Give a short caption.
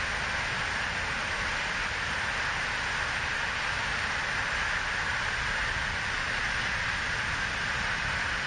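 Pacific surf breaking on a sandy beach, heard as a loud, even hiss that holds steady with no single wave standing out.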